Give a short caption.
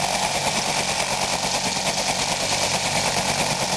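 Bell UH-1 Iroquois helicopter running on the ground with its main rotor turning: a steady turbine whine over a rapid thumping beat from the two-blade rotor.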